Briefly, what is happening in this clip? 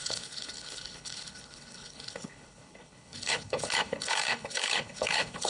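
Micro RC car's tiny drive motor and steering servo, run through a servo board used as a proportional speed controller, whirring and clicking through their small gears in short bursts.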